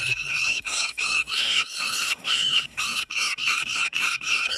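Young peregrine falcons calling in rapid, repeated calls, about four a second, with a couple of longer, drawn-out calls near the middle. These are the noisy protests of nestlings being handled for leg banding.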